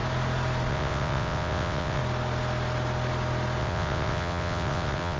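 Forestry mulcher rotor drum spinning at speed, driven by the skid loader's hydraulics: a loud, steady whir with a thin, steady whine above it and the loader's engine running underneath.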